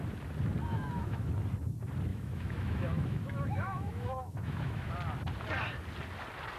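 Wind buffeting the camcorder microphone in a steady low rumble, with faint voices calling out now and then and brief dropouts about every two and a half seconds.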